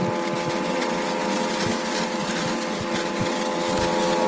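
Pneumatic conveyor running, blowing rice husk through its pipe: a steady whine of several unchanging tones over a rush of air, growing a little louder near the end.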